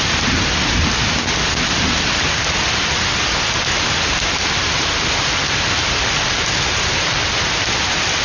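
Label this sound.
rain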